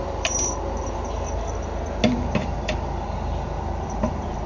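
A kitten moving about inside a small wooden cubby: a short cluster of sharp clicks about half a second in, then four light knocks and taps on the wood, the loudest just after two seconds, over a steady hum of room noise.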